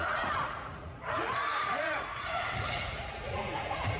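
Indoor volleyball play echoing around a gymnasium: shouting voices over ball hits and court sounds. The noise swells at the start and again about one and a half seconds in.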